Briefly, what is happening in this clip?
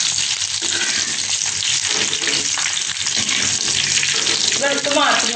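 Hot oil sizzling and spattering in a clay cooking pot as green chillies, curry leaves, garlic and ginger fry in it. The chillies are spitting oil and seeds.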